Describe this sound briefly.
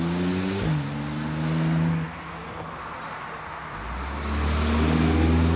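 Sports cars, among them a Mercedes-AMG GT and a Porsche 911 Turbo cabriolet, accelerating hard away one after another. Their engines rev up through the gears, the pitch rising and dropping back at each shift.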